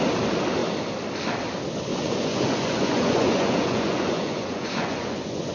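Steady wash of ocean surf breaking on a sandy shore, with two brief swells, about one and a half seconds in and again about four and a half seconds in.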